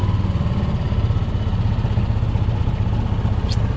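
A golf cart's engine running steadily as the cart moves, a low pulsing hum, with a light click near the end.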